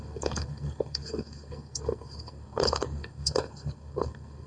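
Close-up crunching of dried Fuller's earth (multani mitti) clay being bitten and chewed: irregular sharp cracks, busiest about two and a half seconds in, over a faint low hum.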